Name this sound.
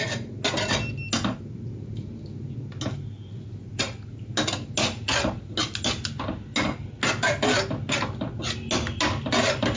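clicks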